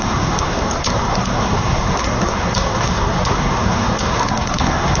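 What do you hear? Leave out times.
Wood campfire crackling: irregular sharp pops and snaps over the low rumble of burning flames, with a few louder pops.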